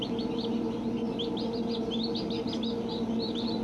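Newly hatched chicks peeping: short, high peeps, several a second, over a steady low hum.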